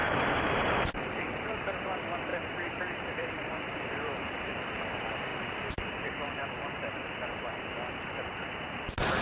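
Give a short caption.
Air traffic control radio feed.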